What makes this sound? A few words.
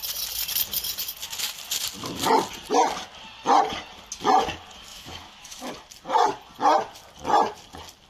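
dog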